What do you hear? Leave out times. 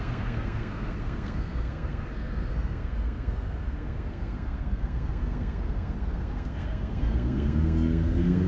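City street traffic: a steady rumble of passing cars.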